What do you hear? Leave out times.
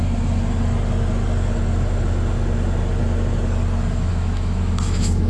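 New Holland C238 skid steer's diesel engine running steadily, heard from inside the cab.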